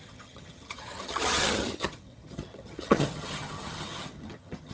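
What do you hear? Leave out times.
Cardboard shipping case being opened by hand: scraping and rustling of cardboard flaps and packing tape.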